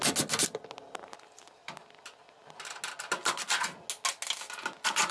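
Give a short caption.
Bursts of scraping and rapid clicking as screws are backed out and the dryer's sheet-metal and plastic front panels are worked loose, several times over.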